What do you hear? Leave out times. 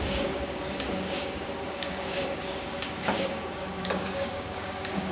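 Freeport SGS-1632AHD surface grinder running its automatic finish-grinding cycle.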